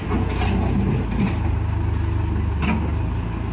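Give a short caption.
JCB backhoe loader's diesel engine running under load as it digs out the old road metal, with scattered knocks and scrapes.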